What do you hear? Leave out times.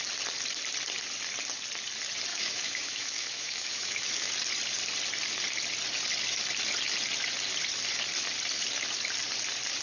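Pork steaks frying in oil in a nonstick pan: a steady sizzling hiss with fine crackling pops throughout.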